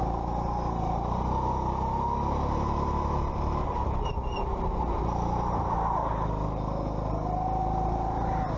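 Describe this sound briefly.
Racing kart's engine running hard, heard from on board, its pitch rising and falling over and over as the throttle is opened and lifted through the corners.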